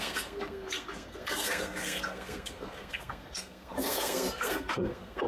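Table eating sounds: small clicks of chopsticks against plates and bowls, with chewing and rustling. A louder run of sipping and mouth noises comes about three and a half seconds in as broth is drunk from a small bowl.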